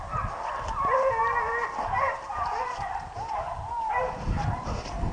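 Griffon bleu de Gascogne hounds baying faintly, several voices overlapping and bending up and down in pitch.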